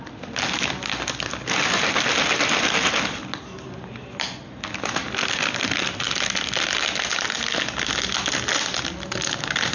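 Foil-lined plastic snack packet crinkling and crackling as it is handled and torn open, in two long stretches with a short pause about a third of the way in.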